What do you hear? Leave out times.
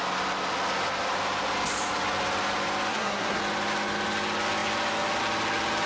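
Truck engine running under way, its pitch climbing slowly as it pulls through a gear.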